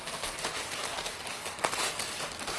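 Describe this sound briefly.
Grey plastic courier mailing pouch crinkling and crackling as it is pulled open by hand.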